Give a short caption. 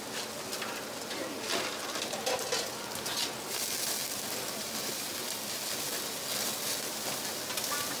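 Pork slices sizzling and crackling on a wire grill over a charcoal fire, with fat flaring in the flames. A few sharp clacks of metal tongs against the grate.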